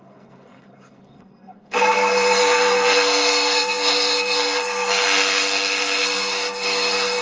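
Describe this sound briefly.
Electric scroll saw running and cutting a circle out of a wooden board: a steady motor hum with the blade rasping through the wood.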